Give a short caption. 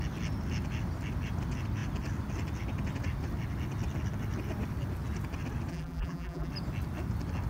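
Mallard ducks quacking, over a steady low rumble of distant traffic, with short high chirps of small birds.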